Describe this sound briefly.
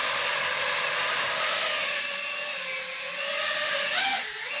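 FPV quadcopter's brushless motors and propellers spinning up to a steady high-pitched whine on a 3D-printed PLA-framed X-wing drone.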